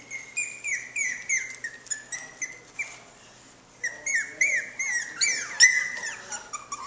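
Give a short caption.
Teddy bear puppies yipping while they play.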